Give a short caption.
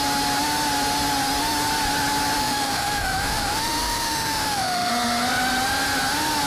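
FPV quadcopter's brushless motors and propellers whining loudly into the onboard camera's microphone.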